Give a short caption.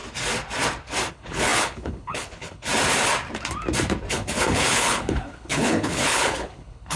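Kittens' claws scratching and catching on the mesh and fabric walls of a playpen as they climb up and over the rim, in irregular scratchy bursts.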